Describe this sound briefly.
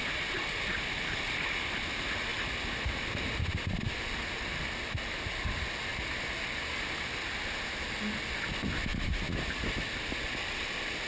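Water rushing and sloshing down a fibreglass water slide as a rider slides through it, heard up close from a camera on the rider. A few dull thumps come as the rider knocks against the slide.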